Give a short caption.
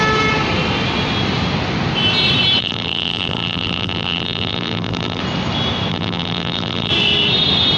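City street traffic.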